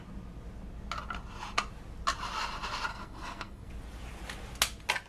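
Gloved hands handling plastic Petri dishes and a micropipette: several small clicks and taps and a longer rustle about halfway, over a low steady hum. The sound cuts off abruptly near the end.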